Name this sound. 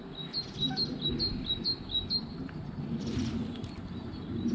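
bird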